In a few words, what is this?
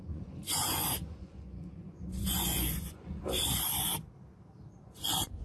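spray paint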